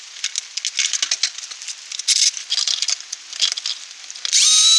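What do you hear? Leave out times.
Clicks and rattles of plastic parts being handled.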